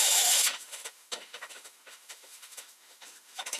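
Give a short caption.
Workshop sounds in sequence: a brief spell of hacksaw cutting on a brass rod held in an Atlas lathe chuck.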